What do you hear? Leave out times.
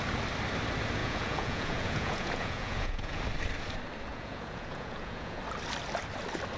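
Water splashing and churning as a hooked red tail catfish fights at the surface of the lake.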